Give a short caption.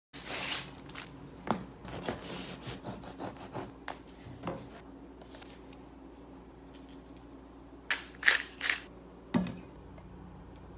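Chicken sizzling in a cast-iron skillet.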